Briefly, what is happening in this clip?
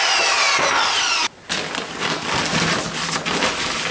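Power tools cutting and fastening wood.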